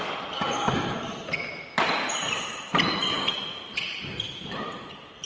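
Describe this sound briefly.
Badminton rackets striking a shuttlecock during doubles rallies: a string of sharp hits echoing in a large hall, with players' voices in between.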